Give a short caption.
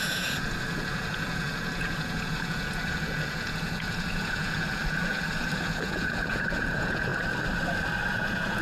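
Underwater sound of a scuba dive heard through a GoPro housing: a steady low rumble with faint scattered crackling.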